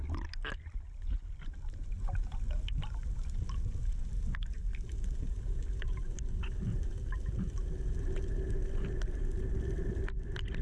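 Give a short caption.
Underwater sound picked up through a GoPro's waterproof housing: a low rumble of water moving past the housing with scattered clicks and crackles.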